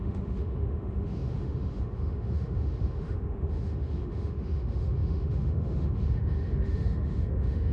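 Paint marker nib scratching across the painted steel side of a freight car in quick short strokes while a tag is written, over a steady low rumble.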